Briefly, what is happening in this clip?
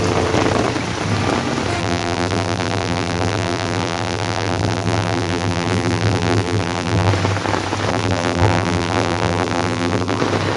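Heavy rain falling steadily.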